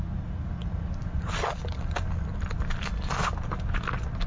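Close-miked wet eating sounds of noodles in thick sauce: two longer slurps, about one and a half seconds in and again about three seconds in, with small wet mouth clicks between.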